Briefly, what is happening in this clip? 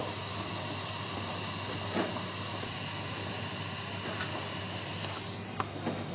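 Steady high hiss of surgical suction running at the open operating site, with a few faint clicks.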